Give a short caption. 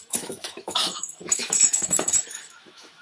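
A dog making noises in irregular short bursts while play-fighting with a person's hand, with scuffling in between.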